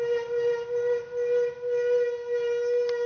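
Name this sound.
bus horn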